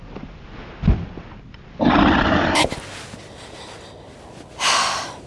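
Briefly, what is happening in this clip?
A woman's startled shrieks after a lizard spooks her.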